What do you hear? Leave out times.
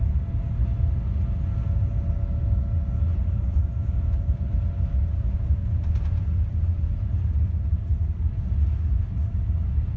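Boeing 787-8 jet engines at takeoff thrust, heard from inside the cabin.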